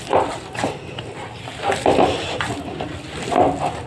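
Bare hands kneading wet ground chicken kofta mixture as gram flour is worked in, in a plastic bowl. Soft squelching with a few sharper slaps or knocks against the bowl.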